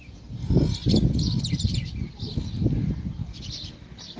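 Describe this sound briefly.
Small birds chirping throughout as a rooster dust-bathes in dry soil, scratching and shaking its feathers in the dirt.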